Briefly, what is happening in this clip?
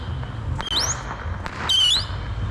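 A firework fired from the beach sends up a string of whistling shots.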